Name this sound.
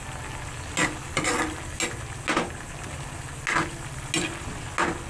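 spatula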